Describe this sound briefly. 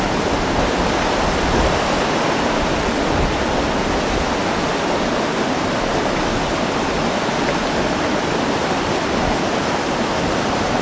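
Steady rush of creek water flowing over its currents and eddies.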